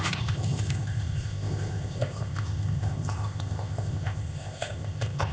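Scattered small clicks and rustles of hands handling a plastic toy car and soft cloth on a cushion, the sharpest click near the end, over a steady low hum.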